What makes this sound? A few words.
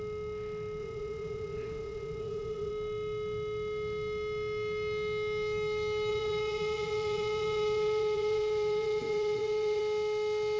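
loudspeaker tone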